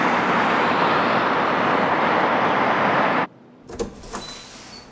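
Steady rushing city traffic noise that cuts off suddenly about three and a half seconds in. It gives way to a few sharp clicks of a key turning in a metal apartment door's lock as the door is opened.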